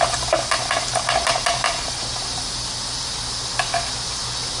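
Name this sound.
stirring stick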